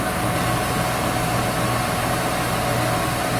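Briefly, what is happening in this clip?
Haas VF-2B CNC milling machine running a rotary (wobble) broach that cuts a hexagonal hole in a brass knurled nut, spindle at 1,000 RPM, a steady mechanical hum.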